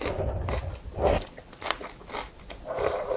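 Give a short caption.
Close-miked eating sounds: kimchi and dumplings being chewed, with crunching and many small mouth clicks.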